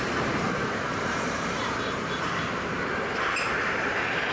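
Steady jet noise from a departing Airbus A320-214's twin CFM56 turbofans as the airliner climbs away after take-off.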